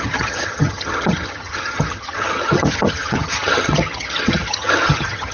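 Boots scuffing and knocking on rock while scrambling up a stony stream gully, a string of uneven footfalls with two sharp knocks close together about three seconds in, over a faint trickle of water.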